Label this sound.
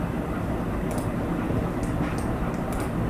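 computer mouse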